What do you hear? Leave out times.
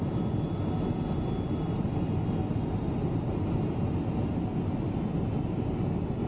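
Steady cabin noise of a jet airliner descending toward landing: a constant drone of engines and rushing air heard from a window seat, with faint high whistling tones that come and go.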